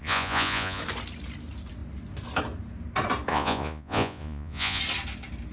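Water pouring and splashing in several bursts: a longer pour near the start, then short splashes and another brief pour.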